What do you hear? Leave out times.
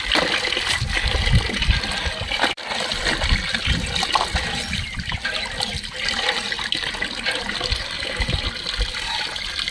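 Water gushing from a hand pump's spout into a tub, splashing as radishes and other vegetables are rubbed clean under the stream.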